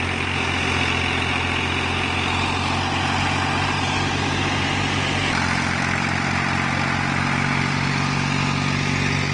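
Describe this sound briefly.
Massey Ferguson 240 tractor's three-cylinder diesel engine running steadily under load, driving a wheat thresher through its PTO shaft.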